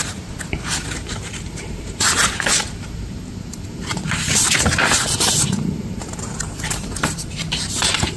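Pages of a paper instruction booklet being turned and rustled by hand, in several short bursts, with a soft low bump near the end.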